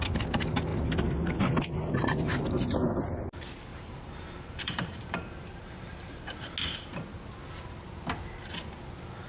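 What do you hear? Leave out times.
Light metallic clinks and taps of hand tools and parts being handled at a car's front brake and wheel hub, scattered and irregular.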